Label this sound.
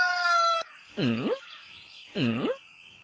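rooster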